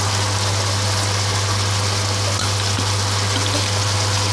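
Minced beef with water and seasonings sizzling steadily in a non-stick frying pan, an even hiss with a steady low hum underneath. A single sharp tap about two seconds in, with a faint second one just after.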